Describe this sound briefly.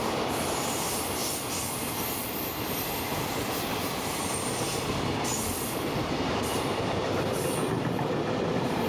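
A freight train of container wagons, headed by an EF66-100 series electric locomotive, rolls past at speed. The wheels make a steady rumble on the rails, with faint squealing tones and scattered sharp clicks.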